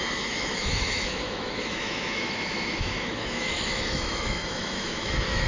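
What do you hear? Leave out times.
Handheld electric massager running against a patient's back for chest physiotherapy.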